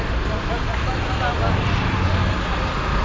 bangalor, cricket field
sunday afternoon, near a sandy field that is used for cricket play. about 5 amateur teams playing parallel the national indian game.
international city scapes - social ambiences and topographic field recordings
Karnataka, India, February 2011